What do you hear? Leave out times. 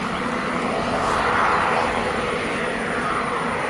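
Twin turboprop engines of a Beechcraft King Air 350i running at taxi power.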